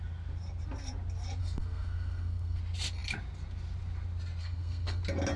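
Small clicks, rustling and rubbing of hands working a plastic air line into a fitting on a compressor air tank, with one sharp click about one and a half seconds in, over a steady low hum.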